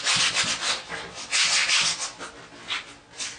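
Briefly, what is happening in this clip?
Shop towel rubbing over a stretched painted canvas in repeated scrubbing strokes, wiping back wet black acrylic paint to break up a line.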